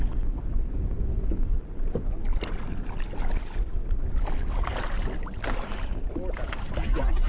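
Steady wind rumble on the microphone, with bursts of splashing from a hooked redfish thrashing at the water's surface beside the boat, heaviest in the second half.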